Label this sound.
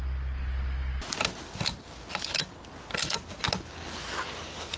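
rifle handling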